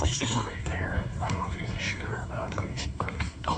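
A person whispering faintly, with a few sharp ticks and rustles; the loudest tick comes just after the start.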